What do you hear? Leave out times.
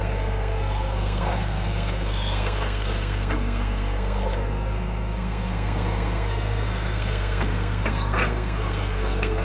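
Hydraulic excavator's diesel engine running steadily, heard from the cab, as the bucket digs mud from a ditch, with a few short knocks now and then.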